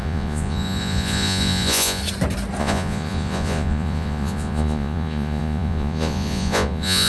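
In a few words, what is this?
drill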